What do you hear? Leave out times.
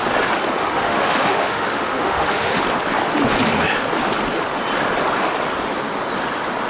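A rocky mountain stream running: a steady rush of water over stones.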